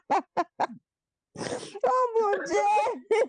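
A man laughing hard: a quick run of short "ha" bursts, about four a second, that breaks off a little past half a second in, then a longer, drawn-out stretch of laughing voice.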